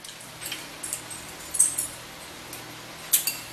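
Metal forks clinking a few times against plates during a meal, over a steady low hum.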